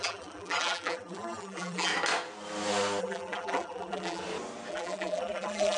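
Pine boards and a wooden marking gauge handled on a wooden workbench: several sharp clacks and knocks of wood on wood as boards are set down, and the gauge's pin scratching along the board.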